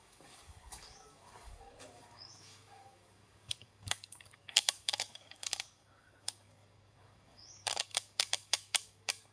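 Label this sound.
rooster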